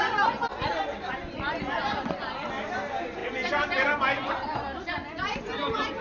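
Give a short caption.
Overlapping chatter of a crowd of people talking at once, with no single clear voice.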